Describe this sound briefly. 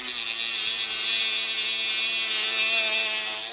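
Dremel rotary tool running with a steady high whine while scoring into a power bank's casing.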